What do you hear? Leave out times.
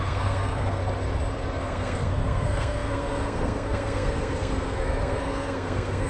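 Diesel engine of a steel-wheeled landfill compactor working steadily, with a high whine that wavers slowly in pitch over a lower engine tone that rises and falls a little.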